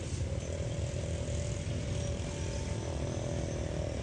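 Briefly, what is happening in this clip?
Diesel locomotive of a passenger train running in the distance as it pulls out, heard as a steady low rumble.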